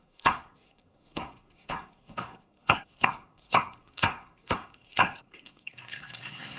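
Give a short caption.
Kitchen knife chopping green chilli peppers on an end-grain wooden cutting board.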